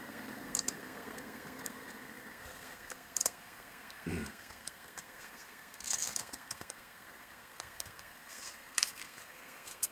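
Laptop keyboard keys being typed on, faint, in irregular scattered keystrokes. A dull thump about four seconds in.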